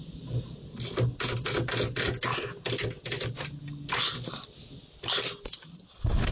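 Irregular metallic clicks and clatter of hand tools working on suspension bolts under a vehicle, over a low steady hum, with a loud low thud near the end.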